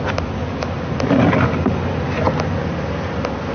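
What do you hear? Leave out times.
Honeybees buzzing steadily around an open hive, broken by scattered light clicks and knocks as gloved hands and a hive tool work the wooden hive-top feeder.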